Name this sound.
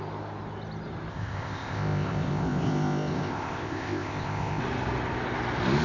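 car exhaust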